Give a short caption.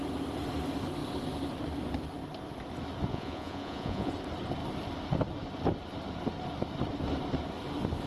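Wind rushing over an action camera's microphone on a road bike riding at about 45 km/h, mixed with tyre and road rumble.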